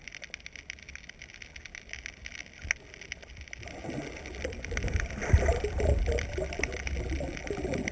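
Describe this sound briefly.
Underwater sound from a camera submerged over a reef: a steady crackle of scattered sharp clicks.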